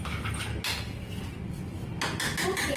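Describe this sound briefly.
Spatula stirring a bowl of chopped vegetable mix, clicking and tapping against the bowl.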